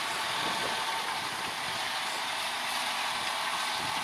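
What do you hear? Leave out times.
A John Deere 6R 250 tractor's six-cylinder diesel engine running steadily under load while it pulls a plough through the soil.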